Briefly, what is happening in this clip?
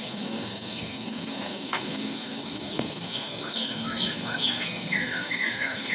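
Steady high-pitched drone of an insect chorus, with a songbird singing now and then in runs of quick, falling chirps.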